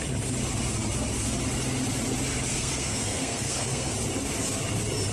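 Steady low hum and hiss of a supermarket interior, from refrigerated chest freezers and ventilation running.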